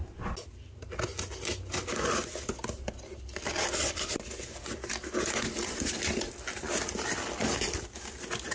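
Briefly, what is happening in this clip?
Close-up unboxing sounds: a cardboard box handled and opened and teal tissue paper crinkled and pulled out.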